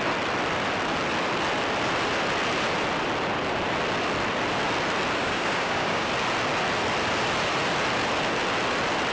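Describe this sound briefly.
Loud, steady rush of wind over the microphone of a small camera riding on a radio-controlled glider in flight.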